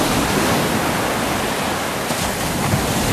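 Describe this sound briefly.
Ocean surf.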